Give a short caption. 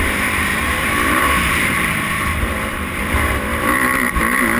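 Motocross bike engine, heard from the rider's helmet, revving up and falling off over and over as the bike is ridden hard through the gears, with wind noise on the microphone.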